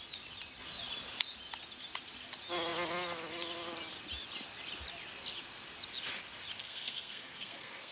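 A flying insect buzzes past for about a second and a half, starting about two and a half seconds in, its hum wavering up and down in pitch. Small birds chirp high in the background.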